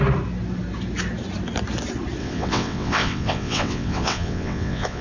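A single loud knock at the start, then scattered light clicks and rustling from handling the phone and the snacks in a kitchen cupboard.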